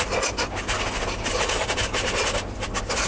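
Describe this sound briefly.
White cabbage wedge pushed back and forth across a mandoline slicer's blade, a run of quick soft scraping strokes as it is cut into thin strips.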